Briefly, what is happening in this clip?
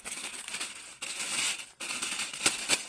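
Plastic wrapping crinkling and rustling in irregular handfuls as it is pulled off a coil of razor wire.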